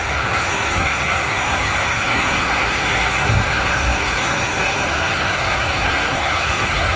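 Electric heat gun running steadily, its fan blowing a hot air stream onto the end of a PVC spiral suction hose to soften it.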